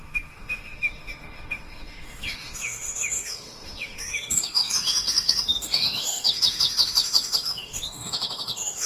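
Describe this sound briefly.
Several songbirds singing at once.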